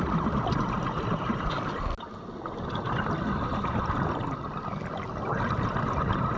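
Underwater ambience recorded by a diver's camera: a steady rush of water with bubbling and gurgling. It drops abruptly in level about two seconds in, then builds back up.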